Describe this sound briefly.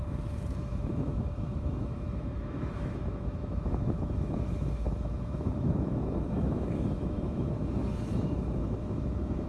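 Heavy wind buffeting and road noise with a steady engine hum from a motorcycle being ridden at speed on a highway.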